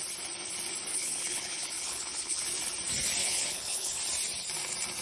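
Herb-crusted eye fillet searing on a hot grill grate over open flame, a steady sizzle and hiss that swells briefly a little past halfway.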